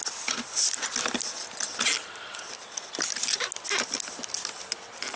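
Irregular clicks and knocks of tools and parts being handled in a car's engine bay, with one sharper knock about one and a half seconds in.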